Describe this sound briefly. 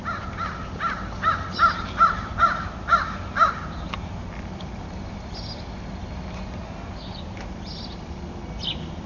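Crows cawing.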